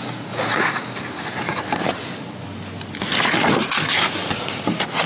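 Cookbook pages being turned and handled: papery rustling with a few sharp flicks, busiest from about two and a half to three and a half seconds in.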